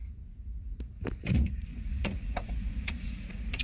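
A car door shutting with a heavy thump about one and a half seconds in, followed by a few light clicks and knocks.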